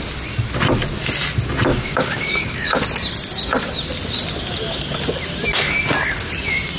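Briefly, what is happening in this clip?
Kitchen knife cutting a peeled potato into sticks on a wooden board.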